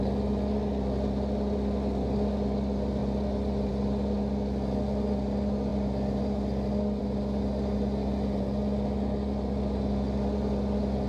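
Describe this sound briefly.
Small crawler dozer's diesel engine running steadily while the machine tracks across the ground.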